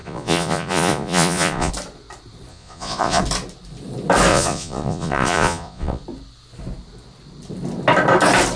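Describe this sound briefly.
Dozens of paint-covered marbles rolling over paper in a large wooden tray as it is tilted back and forth.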